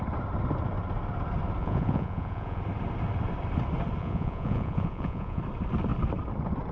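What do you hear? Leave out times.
A 2015 Honda CG 150 Fan's single-cylinder engine running under way, with steady wind rush on the microphone and a few sharp knocks; the engine pitch rises and falls slightly a couple of times.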